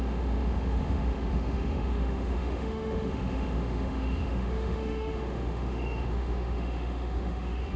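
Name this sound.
combine harvester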